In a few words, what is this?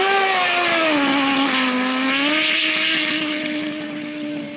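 snowmobile engine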